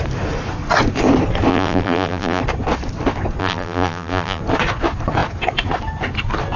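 Close-up chewing and crunching of crisp panipuri and chatpatey (spiced puffed-rice mix): a dense run of small crunchy clicks, loudest about a second in.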